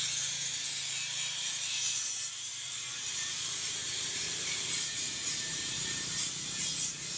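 Hollow steel pipe frame dragged along a concrete and dirt floor, giving a continuous rough scraping.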